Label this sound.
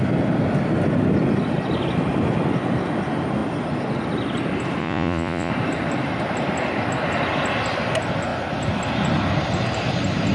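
jet engine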